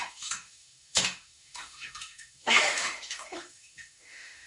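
A hand swishing and splashing through bathwater topped with a gel-like layer: a few short splashes, a sharp one just after a second in and the loudest about three seconds in.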